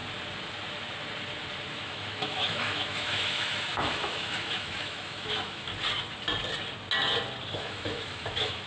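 A spatula stirs and scrapes thick chili sauce frying in a metal wok. Over a steady hiss, irregular scrapes and clatters start about two and a half seconds in.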